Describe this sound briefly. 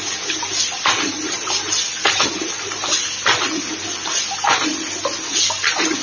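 Kitchen tap running into a plastic bowl in a stainless steel sink while a bunch of parsley is swished and rinsed under it, with repeated splashes.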